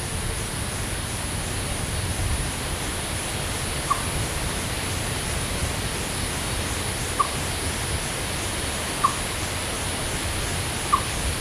Frogs sound, Bird calls, In the woods
Zoom H2n MS+XY
10 June 2015, ~12:00